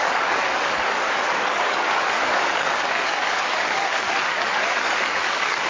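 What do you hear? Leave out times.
Audience applauding steadily, many hands clapping in a dense, even wash of sound.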